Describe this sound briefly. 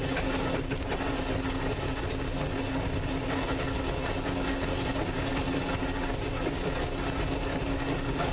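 North Shore Line 749 electric interurban car running along the track, heard from inside: a steady rumble of wheels on rail with a steady hum underneath.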